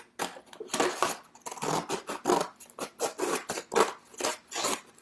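Scissors cutting through a paper plate: a steady run of short snips, about two a second.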